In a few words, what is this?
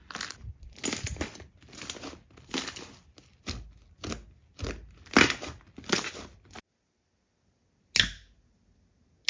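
slime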